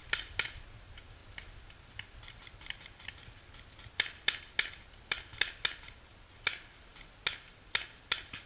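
Paintball markers firing: scattered sharp pops, some single and some in quick runs of two or three, over a steady low rumble.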